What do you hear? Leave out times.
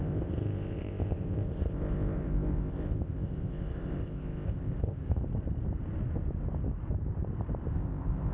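Wind rumbling on the microphone of a car-mounted camera while driving in city traffic, over road and engine noise. Engines of nearby vehicles come and go.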